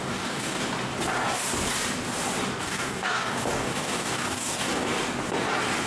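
Scuffling and rustling of a fight in progress, broken by several sudden thuds of bodies or blows, the sharpest a little over four and a half seconds in.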